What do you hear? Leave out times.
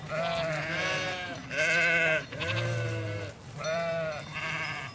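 Sheep bleating in a long run of calls, one after another and sometimes overlapping. Several animals call, some deep and some higher-pitched, and many of the calls have a quavering tremble.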